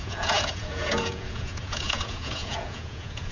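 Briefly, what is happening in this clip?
Light handling noises as a paper shim is slipped between a sawmill band blade and its ceramic guide: soft paper rustling and scraping with scattered small metal clicks and taps.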